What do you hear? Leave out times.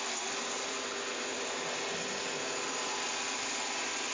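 Electric cone grinder (peanut butter mill) running steadily, its rotating cone crushing roasted peanuts into paste. An even, unbroken whir with a steady motor hum.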